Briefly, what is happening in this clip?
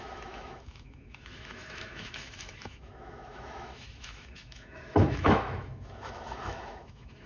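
Gloved hands handling a heavy cast metal ingot and plaque, with faint rustling and light clicks.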